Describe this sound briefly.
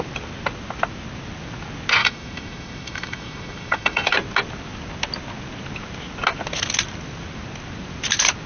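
Scattered clicks and knocks of a band saw's aluminum resaw fence being handled, slid and clamped on the saw table.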